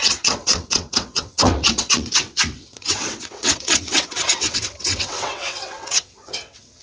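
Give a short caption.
A knife scraping the shell of a nine-banded armadillo to clean off its scales and dirt: a run of quick, scratchy rasping strokes.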